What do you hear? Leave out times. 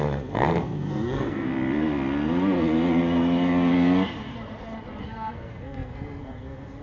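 Enduro dirt bike engines revving hard, their pitch climbing and dropping with throttle and gear changes as several bikes go past one after another.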